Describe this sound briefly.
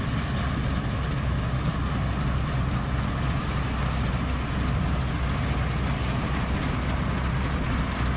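Farm tractor engine running steadily.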